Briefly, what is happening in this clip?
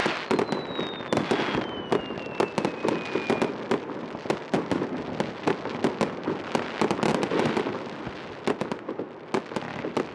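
Fireworks display.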